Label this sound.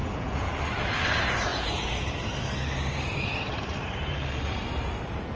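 vehicle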